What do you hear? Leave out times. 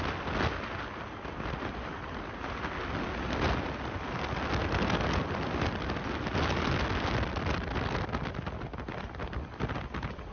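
Loud, continuous rumbling wind noise buffeting the microphone, rising and falling without any steady tone.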